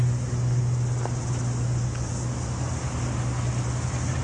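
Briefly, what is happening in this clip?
Locomotive-hauled passenger train running past, with a steady low locomotive hum under a broad rush of wheel and rail noise.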